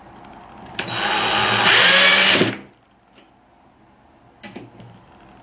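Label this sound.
cordless drill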